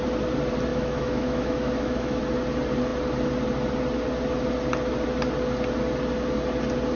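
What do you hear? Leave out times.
Steady mechanical hum with a constant tone, with a few faint ticks scattered through it.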